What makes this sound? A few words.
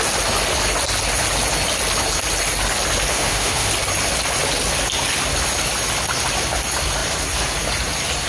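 running water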